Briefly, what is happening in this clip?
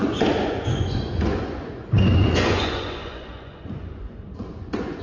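Squash rally.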